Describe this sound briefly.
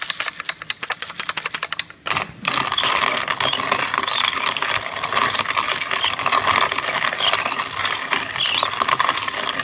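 Hand-cranked box coffee grinder grinding roasted coffee beans. First comes a run of sharp clicks.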